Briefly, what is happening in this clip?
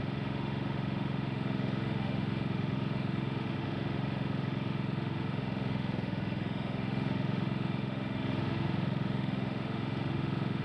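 Small engine running steadily at constant speed, an even drone with no change in pitch.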